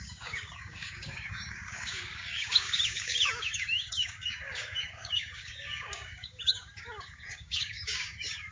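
Many short, overlapping bird calls and squawks from a flock, coming thicker from about two and a half seconds in, over a steady low rumble.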